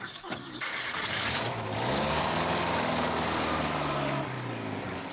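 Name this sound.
car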